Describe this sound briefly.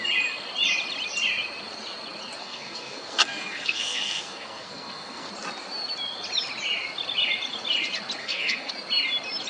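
Several songbirds sing short, repeated phrases over a steady, high, thin tone.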